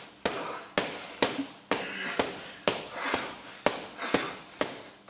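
Boxing gloves punching a hanging heavy bag in a steady rhythm, about two punches a second, around eleven in all, stopping near the end.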